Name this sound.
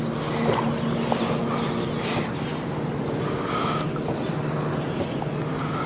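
bird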